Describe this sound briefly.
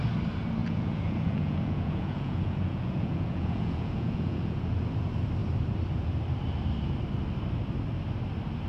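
A steady low engine hum with pitched lines.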